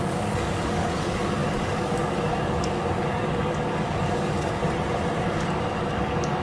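Crepe batter cooking in a buttered nonstick frying pan, a steady sizzle over a steady hum.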